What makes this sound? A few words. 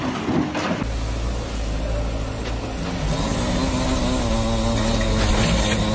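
pickup truck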